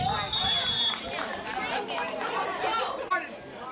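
Nearby spectators chattering over one another, with a short, steady referee's whistle blast right at the start that stops after about a second.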